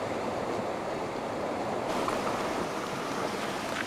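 Steady rushing of a swollen, fast-flowing river in flood, with a few faint knocks near the middle and the end.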